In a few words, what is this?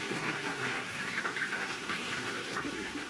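toilet flush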